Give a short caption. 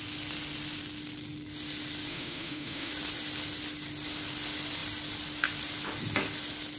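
Butter sizzling and hissing as it is brushed over a hot seven-cavity non-stick pancake pan, with a steady low hum underneath.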